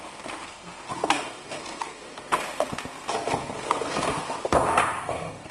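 Irregular footsteps and scuffs on rock inside a cave: a scattered run of sharp clicks and knocks, with a louder scrape about four and a half seconds in.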